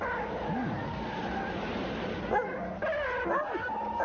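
Film monster cries, high and yelping with a wavering pitch, over a steady rushing noise that fades out about two and a half seconds in, when a new run of cries begins.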